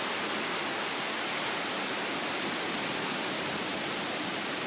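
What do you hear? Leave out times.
Sea surf surging and breaking against volcanic rocks.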